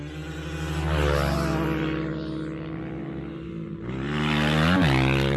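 Off-road motorcycle engine revving hard as the bike accelerates, its pitch climbing. About four and a half seconds in, the pitch shoots up and drops sharply, as at a gear change or throttle blip.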